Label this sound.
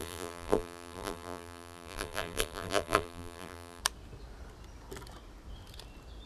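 air rifle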